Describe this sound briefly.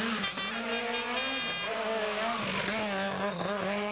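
Kit-Car and S1600 rally cars' high-revving four-cylinder engines driven hard, revs climbing and dropping sharply with gear changes and lifts, over several passes one after another.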